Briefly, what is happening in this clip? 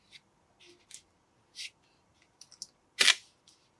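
Small plastic building bricks clicking as they are pressed and snapped together by hand: sharp, irregular clicks, sometimes two or three in quick succession, with short pauses between.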